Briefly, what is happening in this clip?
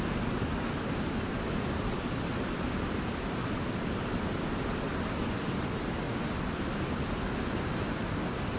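Large waterfall: a steady, unbroken rush of falling water, deepest and fullest in the low range.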